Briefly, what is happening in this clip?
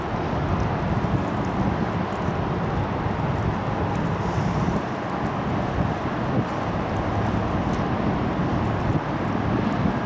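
Wind buffeting the microphone: a steady, uneven low rumble of noise with no clear tones.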